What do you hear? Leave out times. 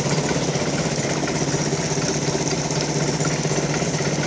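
A small engine running steadily at constant speed, with a fast, even pulsing.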